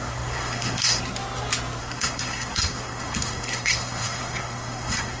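Flush cutters snipping through the leads of a failed electrolytic capacitor on an amplifier's power-supply board: a sharp click about a second in, then half a dozen lighter clicks.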